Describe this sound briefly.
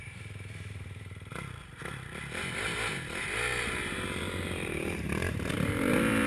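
Dirt bike engine revving up and down while riding a rough trail.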